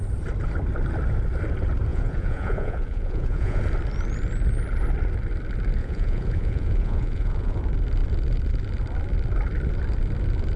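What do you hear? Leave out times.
Steady, muffled underwater rumble of moving water on a submerged camera. Over it come a few faint, high, rising whistles from dolphins.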